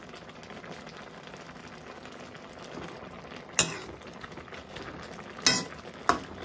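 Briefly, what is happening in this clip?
Broth simmering in a metal wok on a gas burner, bubbling steadily.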